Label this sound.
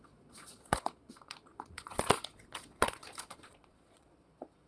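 plastic packaging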